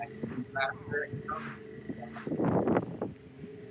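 Truck engine running steadily while backing a trailer-mounted housing unit, with short bits of people's voices over it and a brief rush of noise about two and a half seconds in.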